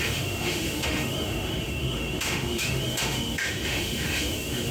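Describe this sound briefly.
Metal spatula clanking and scraping against a wok as noodles are stir-fried: about a dozen sharp clanks, some in quick runs, over a steady kitchen din.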